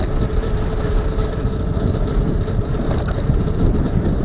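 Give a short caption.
A dual-motor 48-volt electric scooter riding along a road: wind rushing over the microphone and tyre rumble.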